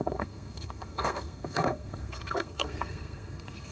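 A few small plastic clicks and taps as the yellow end cover of a BioLite PowerLight lantern is lifted off its casing and handled, the loudest a little before two seconds in.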